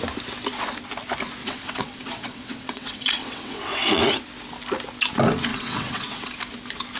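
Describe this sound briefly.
Close-up chewing and mouth sounds of a man eating, small wet clicks throughout.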